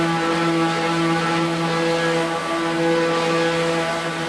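Electric random orbital sander running steadily, a constant motor hum over the hiss of the pad, sanding down putty-filled screw holes on a plywood frame.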